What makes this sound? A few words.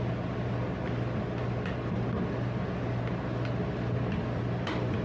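spatula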